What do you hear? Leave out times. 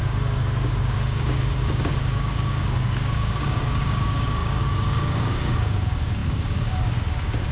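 Steady low drone of the engine of the vehicle being ridden in, moving along a rain-soaked street, with an even hiss of tyres on the wet road.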